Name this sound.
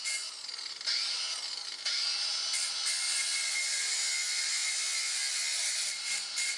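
power tool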